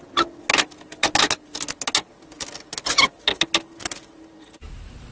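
Irregular light knocks and taps of a scrap-wood seat board being shifted and settled onto the top of a folding ladder and its wooden uprights, stopping about four seconds in.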